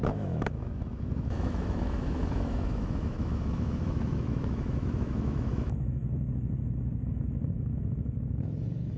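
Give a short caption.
Motorcycle being ridden, its engine running continuously and rising and falling in pitch with the throttle.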